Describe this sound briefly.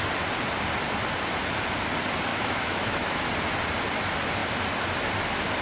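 Heavy rain falling: a steady, even rushing hiss that holds unchanged throughout, with no separate drips, thunder or other sounds standing out.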